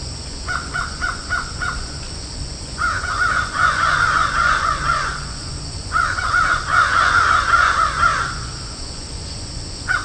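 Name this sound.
bird flock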